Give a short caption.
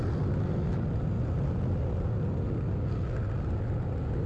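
Vehicle driving along a road: steady engine and tyre noise that holds at a constant loudness.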